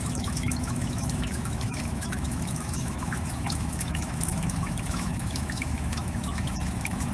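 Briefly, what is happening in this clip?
Water dripping and trickling during rain.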